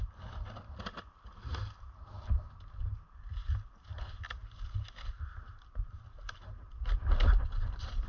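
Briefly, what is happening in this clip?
Irregular footsteps and scuffs on dry leaves and dirt around a Onewheel board.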